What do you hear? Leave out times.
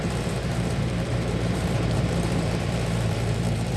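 Mercedes-Benz LO 814 minibus's diesel engine heard from the driver's seat as the bus pulls away.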